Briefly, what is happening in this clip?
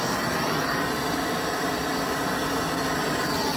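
Handheld gas torch burning with a steady hiss, its tone sweeping slowly up and down several times as the flame is moved about.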